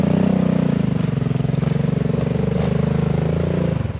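Sport quad (ATV) engine running hard under throttle as it pulls through deep mud and water, with a fast, even pulsing beat; the revs drop away near the end.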